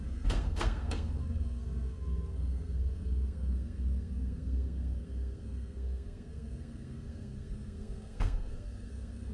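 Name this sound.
ride car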